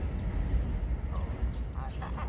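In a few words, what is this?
wind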